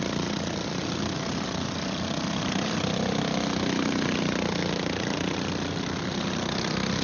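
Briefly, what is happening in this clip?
Several junior sprint cars' small engines running as the pack laps a dirt oval, the drone swelling and easing as the cars come round.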